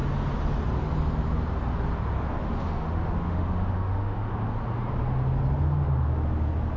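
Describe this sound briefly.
Road traffic on a city street: a steady low rumble of engines and tyres.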